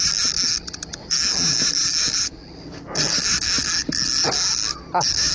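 Fishing reel drag buzzing in several long runs, broken by short stretches of rapid clicking, as hooked fish pull line off the spool.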